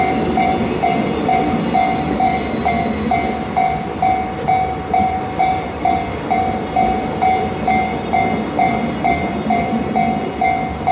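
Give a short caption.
Container freight train of Koki flat wagons rolling past, wheels and bogies rumbling and clattering on the rails, the noise slowly fading.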